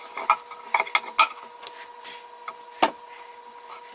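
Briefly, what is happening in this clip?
An electric trim router whines at high speed, its pitch dipping as it cuts wood.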